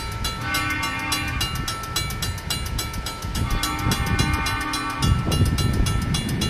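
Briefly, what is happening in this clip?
Safetran mechanical railroad-crossing bell ringing in rapid, even strokes while the crossing is activated, with gusts of wind rumbling on the microphone.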